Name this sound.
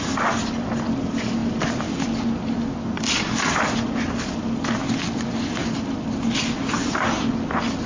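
book pages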